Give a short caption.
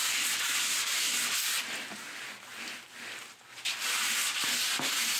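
400-grit wet sandpaper, backed by a Scotch-Brite pad, rubbed by hand over a wet, freshly painted steel truck fender.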